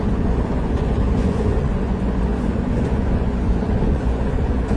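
Steady background noise, mostly low in pitch, with no distinct event standing out.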